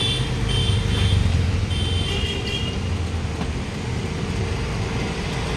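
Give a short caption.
Road traffic noise: a steady low rumble of passing vehicles.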